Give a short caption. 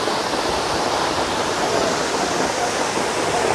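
Monsoon waterfall pouring in a steady, dense rush of water.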